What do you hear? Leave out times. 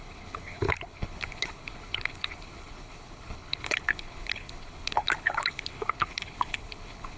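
Seawater sloshing, splashing and gurgling against an action camera's waterproof housing as it moves through and across the sea surface: a steady stream of irregular sharp splashes.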